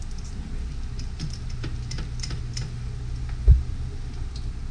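Egg-battered chile rellenos frying in hot oil in a skillet, the oil crackling with scattered small pops over a steady low hum. A single dull thump about three and a half seconds in is the loudest sound.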